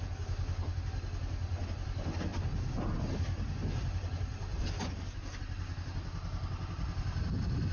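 Honda CB500X parallel-twin engine running at low revs, off the throttle, as the bike creeps over rough dirt track. Two short sharp knocks come about two and a half and four and a half seconds in, and the engine picks up a little near the end.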